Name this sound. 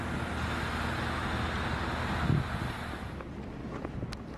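wind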